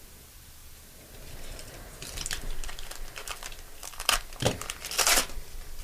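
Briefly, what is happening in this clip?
Foil wrapper of a 2024 Topps Series 1 baseball card pack crinkling and tearing as it is ripped open by hand.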